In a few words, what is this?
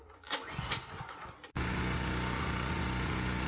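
generator engine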